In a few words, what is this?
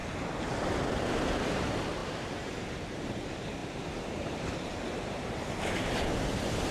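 ocean waves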